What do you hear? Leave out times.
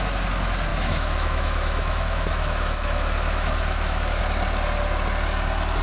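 Massey Ferguson 385 tractor's four-cylinder diesel engine running steadily as it hauls an overloaded sugarcane trolley.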